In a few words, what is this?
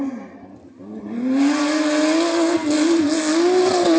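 race car engine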